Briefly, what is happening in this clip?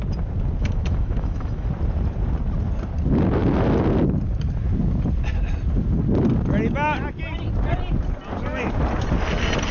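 Wind buffeting the microphone and water rushing along the hull of a sailboat under way during a tack.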